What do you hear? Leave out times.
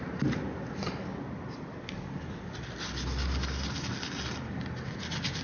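Tissue paper wetted with isopropyl alcohol being rubbed over a laptop's processor die to wipe off old thermal paste: a faint scrubbing hiss.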